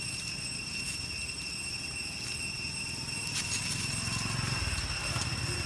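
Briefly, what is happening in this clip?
Outdoor background.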